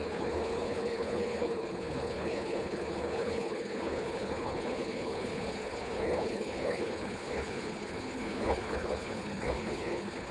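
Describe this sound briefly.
Praga V3S six-wheel-drive trial truck's engine working under load as it crawls over steep sand, its note rising and falling with the throttle.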